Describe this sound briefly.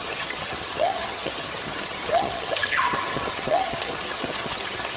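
Steady rush of river water.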